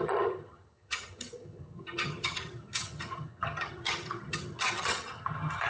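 Small sharp clicks and taps of hard plastic kit parts, about fifteen in an irregular run: a 1/35-scale plastic model's hull, road wheels and track lengths handled with a hobby knife.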